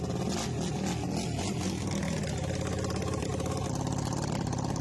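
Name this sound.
dragster engine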